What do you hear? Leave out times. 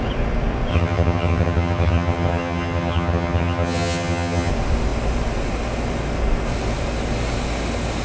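R-22 refrigerant charging hose being purged at the gauge manifold.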